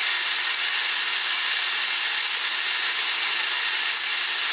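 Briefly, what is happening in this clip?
Power drill with a small twist bit drilling into a broken steel exhaust stud in a cast-iron exhaust manifold.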